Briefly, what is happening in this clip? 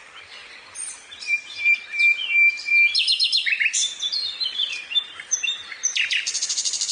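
A nightingale singing.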